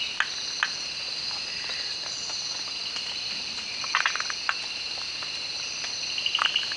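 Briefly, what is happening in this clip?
Frogs calling in short, sharp clicks, some single and some in quick runs, over a steady high-pitched chorus of crickets and other insects.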